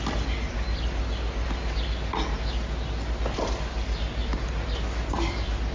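Tennis ball struck by rackets in a baseline rally on clay: a faint hit just after the start, then three sharp hits a little under two seconds apart, over a steady low hum.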